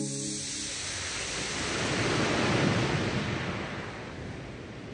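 A soft, surf-like swell of noise with no tune, building for about three seconds and then fading away as the soundtrack closes.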